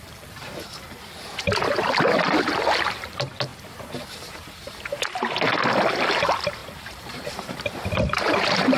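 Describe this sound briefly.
Canoe paddling.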